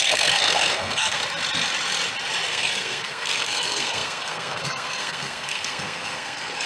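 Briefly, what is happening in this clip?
Battery-operated Rail King GMD FX06237 toy trains running on plastic track: their small motors and gearing driving the wheels along the rails.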